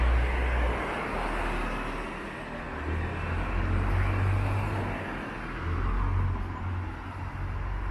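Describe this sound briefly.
Road traffic: several cars passing one after another, the tyre and engine noise swelling and fading each time over a deep rumble.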